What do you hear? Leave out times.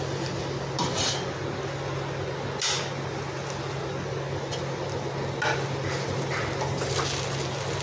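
Steel ladle clinking and scraping against an aluminium pot while mixing cooked biryani rice. The clinks are scattered and sharp.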